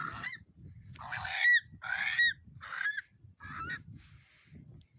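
Curlew calls: about five harsh calls, each ending in a short rising note, the loudest about one and two seconds in. A low rumbling noise lies underneath.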